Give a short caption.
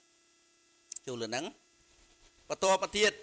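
A steady electrical hum under a man's voice speaking in short phrases with pauses between them.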